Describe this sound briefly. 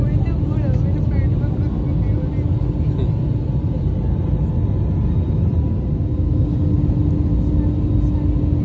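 Jet airliner cabin noise: engines and airflow making a loud, steady low rumble.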